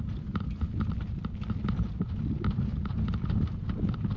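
Wind rumbling on a camera mounted on a hang glider, with rapid, uneven clicking and knocking as the glider is walked over rough ground.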